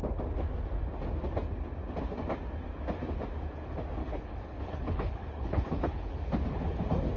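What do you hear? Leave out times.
Passenger train running on the rails, heard from inside the carriage.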